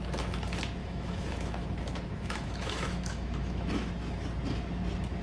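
Two people biting into and chewing crunchy Cheetos corn snacks: a run of short, crisp crunches.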